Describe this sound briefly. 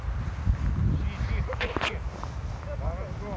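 Wind rumbling on the microphone as it moves through a dry-grass field.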